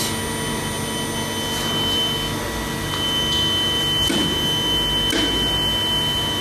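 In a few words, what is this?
machine hum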